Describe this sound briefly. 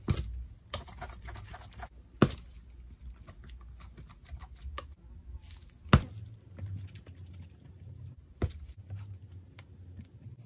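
Metal palette knife mixing and spreading thick paint on a palette.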